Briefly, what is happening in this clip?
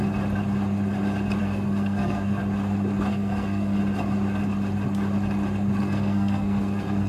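Midea front-loading washing machine running its first rinse.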